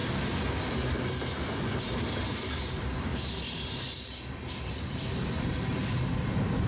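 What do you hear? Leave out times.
A freight train rolling past on the track: the steady rumble and rattle of steel wheels on rail, with some wheel squeal.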